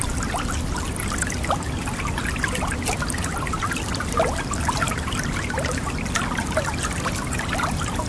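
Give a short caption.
Water trickling and burbling: a steady low rush dotted with many small bubbling plinks, with a couple of slightly louder plops.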